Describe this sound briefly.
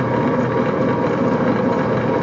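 A few short knocks and scrapes of wood being handled.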